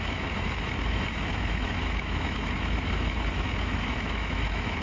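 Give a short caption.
Piper Archer III's four-cylinder Lycoming O-360 engine and propeller droning steadily in the cabin in cruise flight.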